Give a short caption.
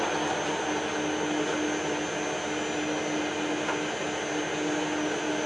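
Metal lathe running, its spindle turning a workpiece on a mandrel under a light turning cut, a steady machine hum with fine rapid ticking.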